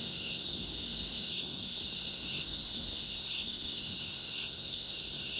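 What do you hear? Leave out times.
A dense chorus of summer cicadas shrilling steadily and high-pitched.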